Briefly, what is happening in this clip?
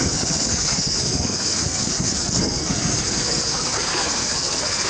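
Wind buffeting the microphone outdoors, over a steady high-pitched hiss that holds throughout.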